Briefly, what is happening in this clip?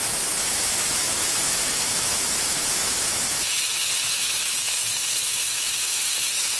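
Chicken thighs sizzling in hot oil in a skillet.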